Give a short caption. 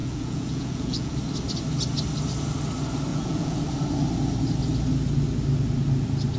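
A low, steady engine rumble that grows slightly louder.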